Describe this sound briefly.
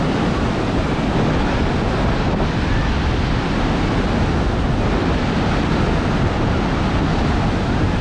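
Sea surf washing steadily onto a sandy beach, with wind buffeting the microphone.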